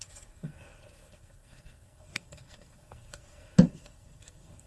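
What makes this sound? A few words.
paper tearing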